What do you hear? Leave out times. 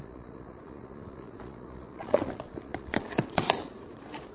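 A cardboard parcel being opened by hand.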